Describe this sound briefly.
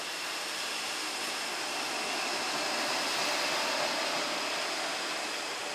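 JR Freight EF66 electric locomotive running light past at low speed.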